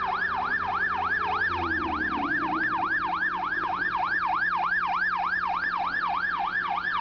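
Police car siren in a fast yelp, its pitch sweeping rapidly up and down about three times a second, cutting off suddenly near the end.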